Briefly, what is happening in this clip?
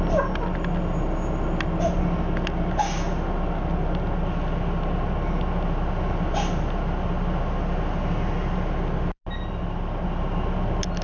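Cabin sound of an RAC EV Race 150 electric bus moving in city traffic: a steady low hum from the electric drive and running gear, with road noise.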